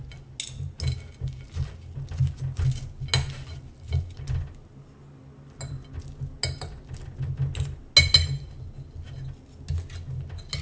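A metal fork and spoon clinking and scraping against a ceramic plate while cutting into a roti canai: a run of sharp, irregular clinks, the loudest about three-quarters of the way through, over a low steady hum.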